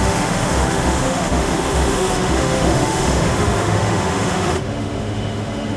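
Foam concrete machine running: the truck-mounted screed pump with its air compressor and foam generator makes a loud, steady mechanical din with a rhythmic low pulsing. About four and a half seconds in it changes to a quieter, duller running hum.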